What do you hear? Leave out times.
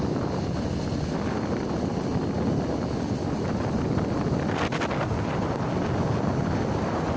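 Steady wind noise rushing over the microphone of a motorcycle being ridden at speed on a wet road, covering most of the engine and tyre sound.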